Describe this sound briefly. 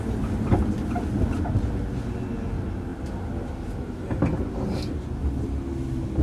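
Inside a JR Kyushu 103 series 1500-subseries electric train's motor car while it runs: a continuous low rumble of wheels on rails, with a few short clicks.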